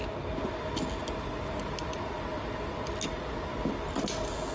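A few small metallic clicks as a screwdriver voltage tester's steel shaft is set against and pulled into the bore of an energised solenoid valve coil. The loudest click comes about four seconds in. A faint steady hum runs underneath.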